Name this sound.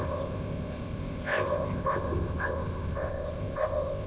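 dog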